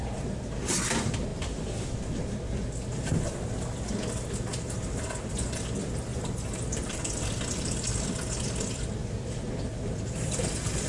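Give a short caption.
Kitchen tap running into the sink.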